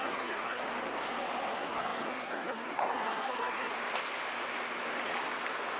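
Hockey rink ambience: a steady hiss with a faint low hum, broken by a few sharp knocks of sticks and puck, the loudest about two and a half seconds in.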